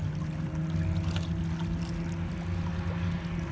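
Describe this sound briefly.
An engine running steadily with a low drone.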